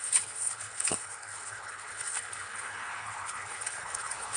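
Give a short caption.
Sticks of split wood knocking and clattering as they are loaded into a wood-burning rocket stove, with sharp irregular clicks throughout over a low steady hum.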